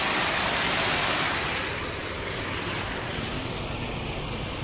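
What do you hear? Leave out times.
Water pouring over a small spillway into a shallow stream.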